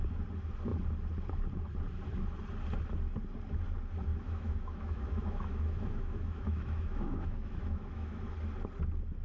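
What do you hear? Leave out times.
Water rushing and splashing past the hull of a Weta trimaran under sail, with a steady low rumble of wind buffeting the microphone.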